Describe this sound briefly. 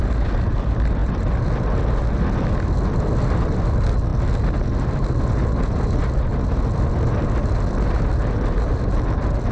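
Steady, loud wind rush and low rumble of riding a road bicycle at speed, with wind buffeting the microphone.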